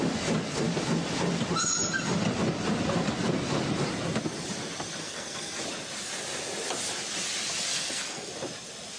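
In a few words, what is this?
steam locomotive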